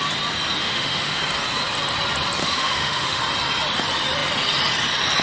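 Model train running on a layout's track: a steady rumble with a faint hum.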